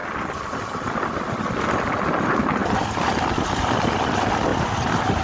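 Motorcycle riding along a rough dirt track: engine running under wind buffeting the microphone, getting louder about two seconds in.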